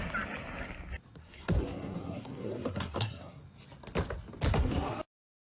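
Skateboard on a wooden mini ramp: several sharp knocks of the board and wheels striking the ramp, spread over a few seconds, the loudest near the end.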